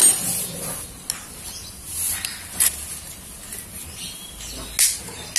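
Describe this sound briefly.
Sharp metal clinks and taps from hand tools on an angle grinder's armature and bearing puller, about six separate strikes.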